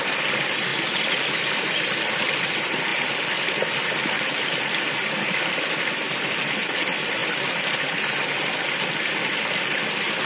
Water gently flowing in the brook.
brook, creek, flowing, liquid, relaxing, river, stream, water